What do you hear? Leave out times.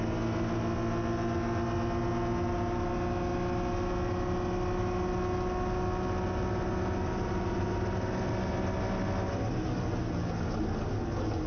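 Porsche RSR race car's flat-six engine under way, heard inside the cabin, its note climbing slowly in pitch.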